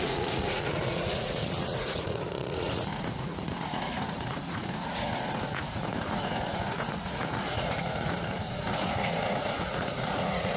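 Small gasoline engine of lawn-care equipment running steadily, with a few faint clicks.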